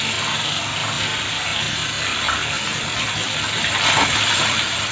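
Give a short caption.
Sliced red onions sizzling in hot oil in a wok: a loud, steady hiss that eases slowly, with a few light scrapes and taps of the spatula against the pan.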